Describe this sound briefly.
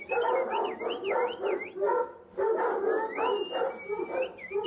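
Dogs barking over and over, with high, wavering whines among the barks.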